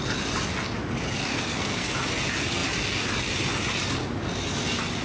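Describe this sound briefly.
Tiny 1:64-scale remote-control toy car's electric motor and gears whirring in short runs as it is driven about, stopping and starting again many times.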